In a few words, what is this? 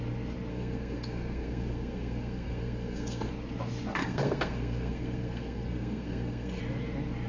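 hum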